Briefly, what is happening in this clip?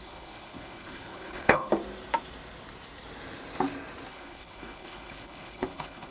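Chopped onions sizzling in hot oil in a cast-iron Dutch oven, stirred with a wooden spoon that knocks against the pot now and then.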